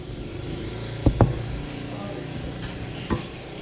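Light knocks on a tabletop, two close together a little after one second and a softer one past the three-second mark, over a steady low hum.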